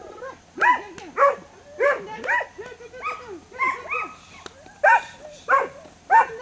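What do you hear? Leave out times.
Collie barking repeatedly while it chases and works sheep.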